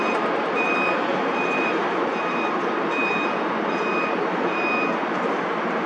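A vehicle's reversing alarm beeping, seven evenly spaced high-pitched beeps about three-quarters of a second apart that stop about four and a half seconds in, over a steady background hiss of noise.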